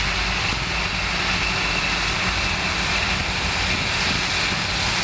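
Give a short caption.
Steady heavy diesel engine and machinery noise from a tractor pulling a sugarbeet harvester while a beet truck runs alongside being loaded.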